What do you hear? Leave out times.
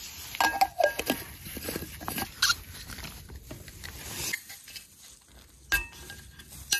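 Hot water poured into a cup for coffee, the pitch of the pour rising as the cup fills, with scattered clinks and knocks of camp cookware.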